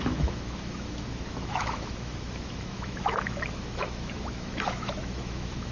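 Kayak paddle strokes in calm river water: a soft splash and swish about every second and a half.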